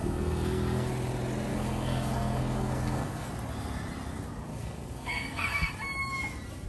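A rooster crowing near the end, over a steady low drone that stops about three seconds in.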